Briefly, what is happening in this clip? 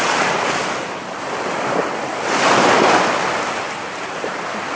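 Steady rushing water ambience like ocean surf, swelling and fading in slow surges.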